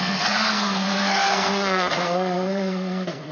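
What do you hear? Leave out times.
Rally car engine at full throttle.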